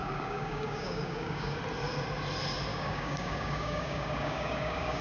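Putrajaya Line MRT train accelerating out of the station: its traction motors whine with a pitch that rises slowly over a steady low hum, and the wheels give several short, high squeals.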